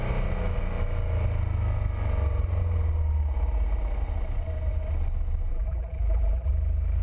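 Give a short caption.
BMW R1200RT's boxer-twin engine running under way, its pitch rising and falling with the throttle through the bends. This sits over a heavy, steady low rumble of wind on the bike-mounted camera.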